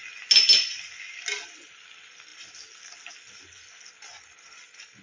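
Grated bottle gourd simmering in milk in a nonstick pan with a faint steady sizzle. A steel spoon of ghee strikes the pan with a sharp clink about half a second in and a lighter one a second later, then a slotted spatula stirs and scrapes the mixture.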